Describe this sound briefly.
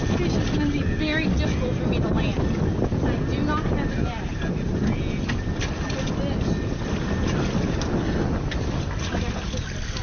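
Wind buffeting the microphone in a steady low rumble on an open boat, with water washing around the hull and a few faint scattered clicks.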